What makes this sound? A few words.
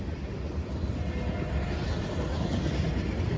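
freight train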